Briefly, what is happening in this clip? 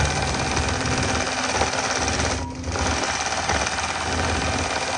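Computer-guided longarm quilting machine stitching straight lines across a quilt.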